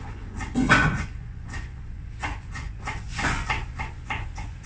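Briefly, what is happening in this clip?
Small knife chopping fresh greens on a wooden cutting board.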